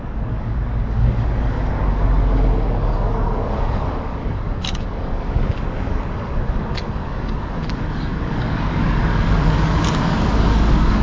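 Outdoor street ambience: a steady low rumble of road traffic, with a few short faint ticks.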